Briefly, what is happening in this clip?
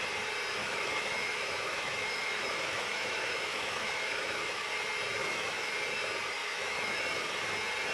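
Electric hand mixer running steadily with a constant whine, its beaters whipping butter, powdered sugar and eggs in a glass bowl.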